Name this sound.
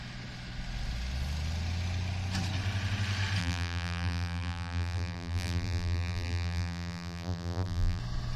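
tractor engine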